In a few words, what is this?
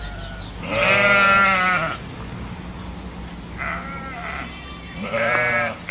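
sheep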